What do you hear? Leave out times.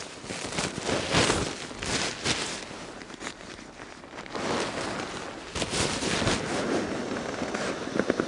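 Nylon pump sack of an Exped sleeping mat rustling and crinkling as it is repeatedly flapped open to catch air and squeezed down to push the air into the mat.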